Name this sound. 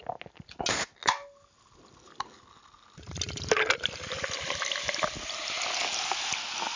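pouring soda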